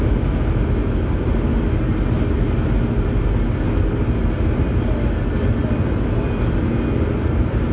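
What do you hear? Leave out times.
Steady road noise heard inside a car cruising on a highway: tyre rumble and engine running evenly, with no change in pace.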